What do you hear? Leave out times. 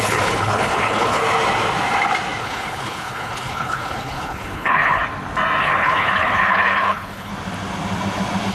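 Los Angeles Metro light rail train passing close with rail and wheel noise.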